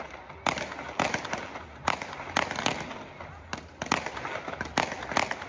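Fireworks display: aerial shells bursting overhead, about a dozen sharp bangs at uneven intervals, some close together in quick pairs.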